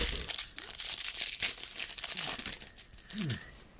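A plastic-wrapped trading card pack being torn open, the wrapper tearing and crinkling in a quick run of loud rustles for about two and a half seconds before it dies down.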